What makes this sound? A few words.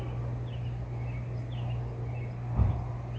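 bird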